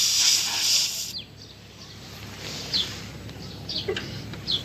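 A hiss lasting about a second and a half at the start, then small birds chirping: short, high, falling chirps roughly once a second.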